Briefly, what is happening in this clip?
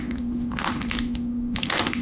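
Plastic snack wrappers and tissue paper crinkling as they are handled, in irregular bursts.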